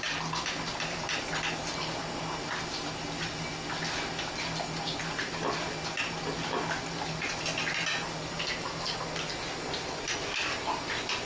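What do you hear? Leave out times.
Dog eating dry kibble from a ceramic bowl: irregular crunching and clicks of kibble and muzzle against the bowl, continuing throughout.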